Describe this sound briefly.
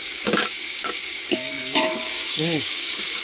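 Onions, green chillies and tomatoes frying in oil in an aluminium pot over a wood fire, sizzling, with a steel ladle stirring and clicking against the pot.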